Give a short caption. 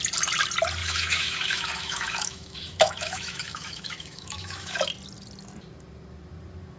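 Cold water poured from a glass measuring jug into an empty pot.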